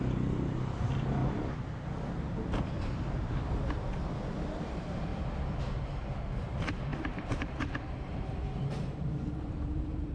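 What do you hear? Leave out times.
City street traffic at night: a steady rumble of car engines and tyres.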